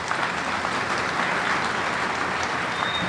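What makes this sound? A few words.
applause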